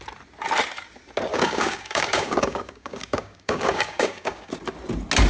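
Plastic tool cases being handled and shifted in a steel tool box drawer: a run of knocks, clatters and rustles, with a heavy thud about five seconds in.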